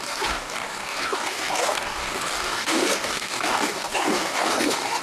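River water splashing and sloshing around the legs of someone wading through the shallows, with water pouring and trickling out of a lifted woven bamboo basket. The splashes come thickest from about one and a half seconds in.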